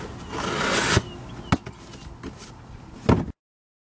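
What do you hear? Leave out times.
Cardboard shipping box being slit open with a box cutter and its flaps pulled open: scrapes, clicks and rustling.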